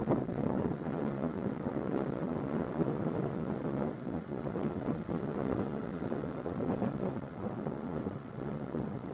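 Strong wind buffeting the microphone: a loud, steady, low rumbling noise.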